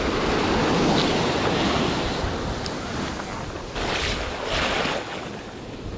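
Ocean surf breaking and foam washing up the beach in the shallows, with wind buffeting the microphone. Louder in the first half, with two short hissing rushes a little past the middle.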